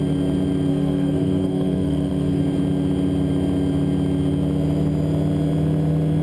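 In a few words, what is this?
gyroplane engine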